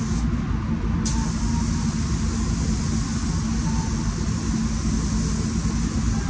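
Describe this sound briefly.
Automotive paint spray booth's ventilation running: a steady low rumble of fans with an even rush of moving air.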